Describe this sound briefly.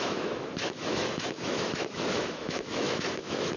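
Aerial fireworks barrage.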